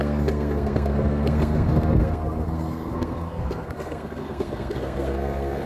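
Electric motor of a small battery-powered vehicle running with a steady hum, dipping slightly in pitch about halfway through, while the wheels knock and rattle over rough ground.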